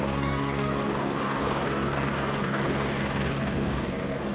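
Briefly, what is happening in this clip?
Single-engine Aérospatiale AS350 Écureuil helicopter in flight: the main rotor beats steadily under a high, thin turbine whine.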